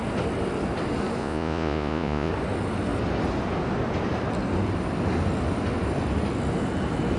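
Steady low rumble of city traffic, with no single event standing out; it grows a little louder near the end.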